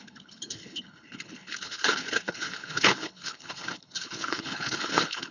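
Plastic wrapping crinkling and tearing as a package is pulled open by hand, in irregular rustles and crackles.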